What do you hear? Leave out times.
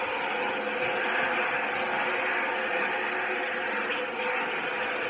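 Handheld shower head spraying water steadily while a dog is rinsed in a shower stall.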